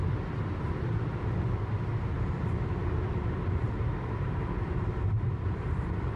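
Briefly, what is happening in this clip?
Steady road and engine noise inside a car's cabin while it cruises at highway speed.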